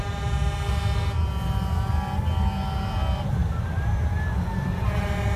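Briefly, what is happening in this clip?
Semi trucks rolling slowly past, diesel engines rumbling.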